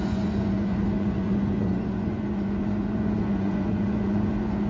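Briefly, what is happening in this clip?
Heavy diesel machinery of a stone-piling rig running steadily with a strong, even hum.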